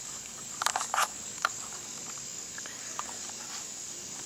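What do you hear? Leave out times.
Steady high-pitched insect drone, with clicks and knocks from the camera being handled.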